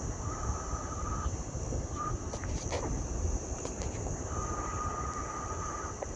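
Outdoor bush ambience: a steady, high-pitched insect drone over a low rumble of wind on the microphone. Twice a flat mid-pitched tone is held for a second or more, and a few sharp clicks come near the middle.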